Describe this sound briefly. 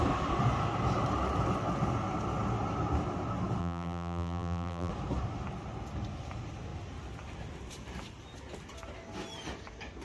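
Articulated high-floor tram running in along the rails and braking to a stop at a platform.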